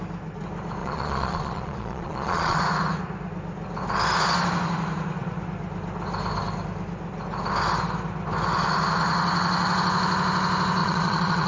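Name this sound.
diesel engine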